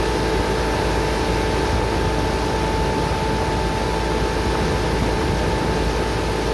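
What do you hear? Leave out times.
Wet shell transport fan in a palm oil mill, driven by a three-phase electric motor, running steadily: a loud, even mechanical noise with a steady whine over it.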